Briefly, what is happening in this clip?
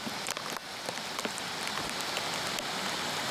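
Steady rain, with many single drops striking close to the microphone as sharp ticks.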